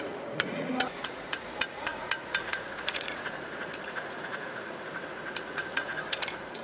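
Blacksmiths' hammers striking hot steel on anvils: an irregular run of sharp metallic blows, thinning out in the middle and picking up again near the end.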